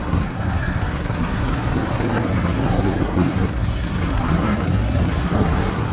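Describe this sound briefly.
Onboard sound of a racing kart's engine running hard at racing speed.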